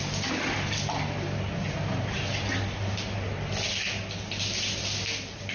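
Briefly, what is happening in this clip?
Water poured repeatedly from a mug over a rat snake, splashing and pattering onto a concrete floor, with the mug dipped back into a plastic bucket of water between pours.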